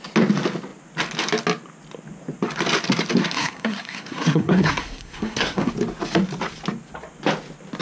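Clear plastic parts bags crinkling and rustling as they are handled and lifted out of a cardboard box, with a few light knocks of parts against the box.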